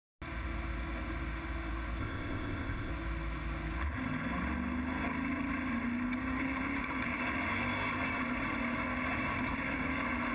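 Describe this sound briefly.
Prerunner race truck engine running loud over a dirt track.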